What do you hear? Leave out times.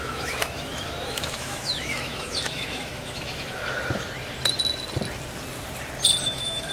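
Outdoor ambience.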